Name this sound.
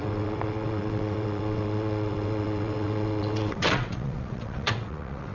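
hum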